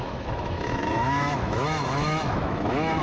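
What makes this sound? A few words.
motorcycle engine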